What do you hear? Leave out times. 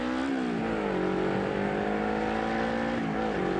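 Motorcycle engine pulling away and accelerating through the gears.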